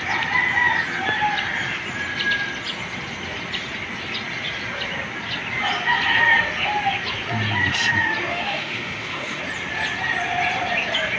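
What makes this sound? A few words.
rooster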